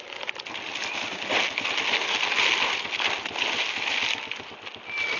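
Dense crinkling and crackling as a coil of plastic-insulated electrical wire and its wrapping are handled. It builds about half a second in, is loudest mid-way and eases off near the end, with a brief high squeak just before the end.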